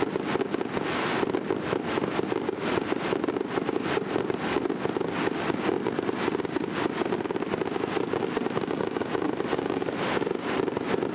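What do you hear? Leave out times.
Fireworks display: aerial shells bursting in a rapid, unbroken stream of bangs and crackle, with no pause between them.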